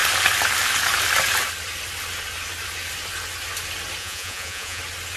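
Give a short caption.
Frogs deep-frying in hot oil: a steady, dense sizzle.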